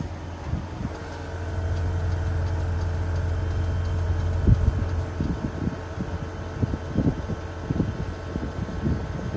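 Air-suspension compressor of a 2008 Range Rover Sport Supercharged (L320) running. It starts about a second in as a steady hum with a thin whine over it, on top of a low rumble. From about halfway there are irregular low thumps.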